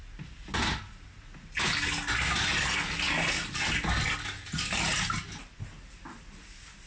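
A sharp plastic knock about a second in, then sanitizing solution sloshing and splashing inside a plastic fermenter bucket as its lid is dipped and swished through it for a few seconds.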